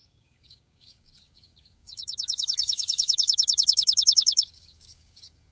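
Small bird chirping: a few scattered high chirps, then a fast, high trill of rapidly repeated notes lasting about two and a half seconds, followed by a few more chirps.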